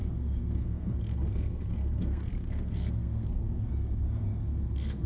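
Boat engine running steadily with a low rumble while the boat holds position during a tuna fight. A few brief sharp sounds come near the end.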